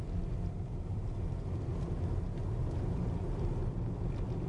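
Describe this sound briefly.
Road and engine noise of a moving car heard inside the cabin.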